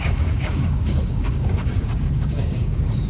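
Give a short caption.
Wax applicator pad rubbing liquid boat wax onto the trailer's side in quick back-and-forth strokes, faint, over a steady low rumble.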